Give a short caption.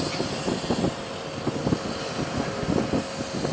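Twin Pratt & Whitney PW615F turbofans of a Cessna Citation Mustang business jet at takeoff power during the takeoff roll and liftoff: a continuous jet rumble with a thin steady whine and irregular low buffeting.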